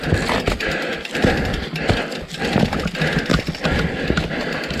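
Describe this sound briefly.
Canyon Torque full-suspension mountain bike rolling slowly over a rocky dirt trail: tyres running over stones and leaves.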